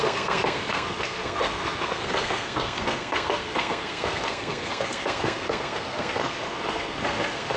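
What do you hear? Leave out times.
Passenger train's wheels clattering and rattling over the rails as it rolls slowly into a station.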